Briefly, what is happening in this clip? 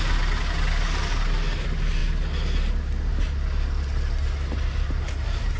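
Scania V8 truck engine idling with a steady low drone, with a few faint knocks and scrapes over it.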